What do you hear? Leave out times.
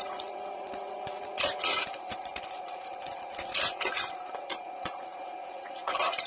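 Dishes and cutlery clinking and knocking against each other in a kitchen sink as they are washed by hand.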